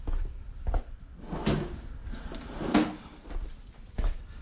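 Scattered sharp clanks and knocks of metal hand tools being rummaged through and picked up while a wrench is fetched.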